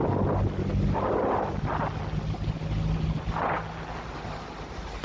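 Wind rushing over the microphone of a slowly moving car, with tyres on a wet, hail-covered road and a low engine hum underneath. The rush comes in swells, the loudest a little under three and a half seconds in.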